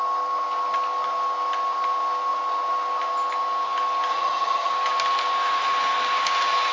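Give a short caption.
Model train running out of the station.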